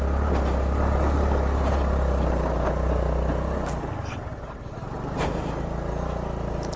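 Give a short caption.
Honda Activa scooter's single-cylinder engine running under load up a steep, rough dirt track, with scraping as the low scooter's underside catches on the ground.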